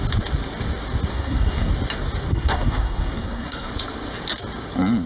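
Outdoor ambience: a low rumble and light hiss with scattered short high ticks. A brief voice-like sound comes near the end, then the sound cuts off.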